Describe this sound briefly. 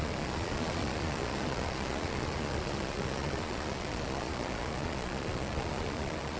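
Sea waves breaking and washing over a rocky shore shelf: a steady, even rush of surf.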